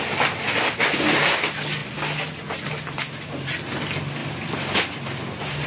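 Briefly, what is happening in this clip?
Plastic packaging rustling and crinkling as a bulky wrapped package is carried and handled, with scattered clicks and knocks, over a steady low hum.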